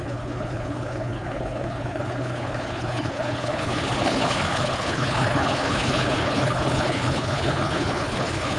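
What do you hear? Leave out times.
Freshly remanufactured Mercury 135 hp V6 two-stroke outboard running the boat under way during break-in, over the rush of water and wind.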